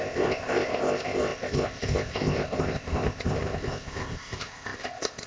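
Electric mixer running, beating a wet cookie mixture in a bowl with an uneven, pulsing churn. It stops near the end.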